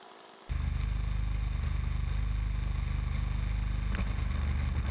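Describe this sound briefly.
A radio-controlled model Cessna's engine running, heard through the onboard GoPro's microphone as a loud, steady low rumble mixed with wind and airframe vibration.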